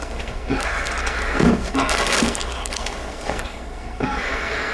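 A briefcase and a clear plastic zip bag being handled: a sharp knock from the case about one and a half seconds in, a lighter knock about a second later, with soft plastic rustling around them.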